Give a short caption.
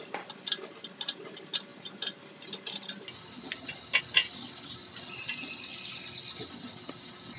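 Scattered light clicks and clinks of metal bicycle parts being handled and fitted: a quill stem going into the head tube and a handlebar sliding into the stem clamp.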